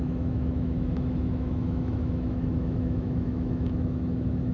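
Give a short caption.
Airbus A320 cabin noise during climb-out.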